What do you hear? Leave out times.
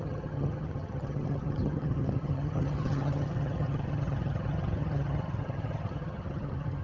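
Motorcycle and street traffic noise.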